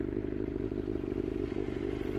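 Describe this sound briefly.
Kawasaki ZX-6R inline-four sport-bike engine idling steadily through an aftermarket slip-on exhaust.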